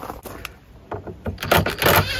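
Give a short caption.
Cordless impact driver driving screws into the edge of a door.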